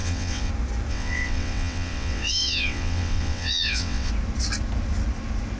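A very young kitten mewing: several short, high-pitched mews, each rising then falling, about a second apart. Two brief scratchy noises come between them.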